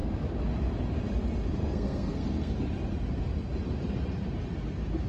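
Freight train cars, boxcars and tank cars, rolling past: a steady loud rumble of steel wheels on the rails.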